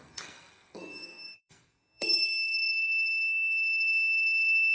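Mini buzzer of a homemade door alarm sounding a steady high-pitched tone: a click about half a second in, a short beep about a second in, then a continuous tone from a little before halfway on. It is set off by the door opening, which pulls the insulating tab out of a clothes-peg switch so its two screw contacts close.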